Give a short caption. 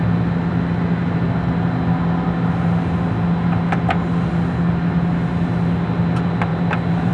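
Steady low mechanical hum inside a Volvo truck cab, with a few faint clicks.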